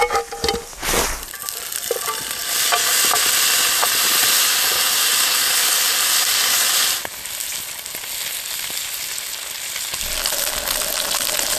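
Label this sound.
frying food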